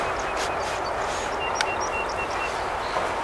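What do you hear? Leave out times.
Steady outdoor wash of noise with faint bird calls.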